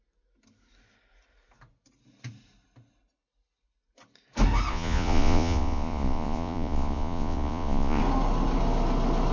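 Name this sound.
diesel engine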